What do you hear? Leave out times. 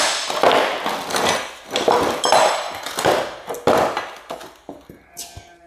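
Impact wrench hammering on the threaded rods of coil-spring compressors fitted to a car's front strut. It comes in several spells of rapid rattling blows.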